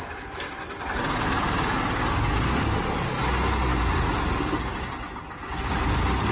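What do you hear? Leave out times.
Massey Ferguson 241 DI tractor's three-cylinder diesel engine working under load as the tractor hauls a loaded earth trolley up a dirt ramp.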